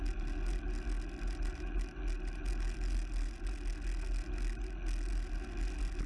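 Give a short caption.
Riding noise from a camera mounted low on a moving handcycle: a steady rumble of wind on the microphone with the front tyre running on the road, and car traffic alongside.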